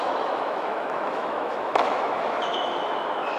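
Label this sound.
tennis ball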